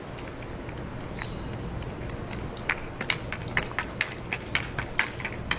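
Hockey stick tapping a ball on asphalt while stickhandling: a run of sharp clicks that grows quicker from about halfway, over a steady low background noise.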